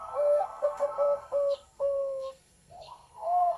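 Zebra dove (Java dove) cooing: a run of short, clipped coos that ends on a longer held note. A second run of short coos begins near the end.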